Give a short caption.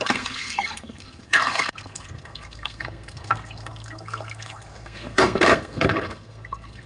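Water splashing and sloshing in a stainless steel bowl as blanched cow leg pieces are rinsed by hand. The splashes come irregularly with pauses between.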